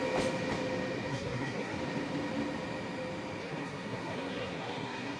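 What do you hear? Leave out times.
NS VIRM double-deck electric train rolling slowly into the station, its wheels clicking over rail joints and points, over a steady high whine.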